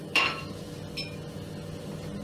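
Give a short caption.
Forks and knives clinking on china plates and glassware at a dinner table.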